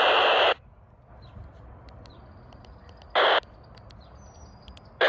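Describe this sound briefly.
POCSAG pager data transmissions received on 26.745 MHz FM through a PNI Escort HP 82 handheld CB radio's speaker: a harsh, hissing data buzz.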